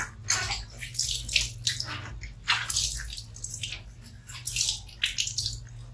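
Water splashing and trickling into a plastic basin as hands wash a baby monkey, in irregular splashes and drips.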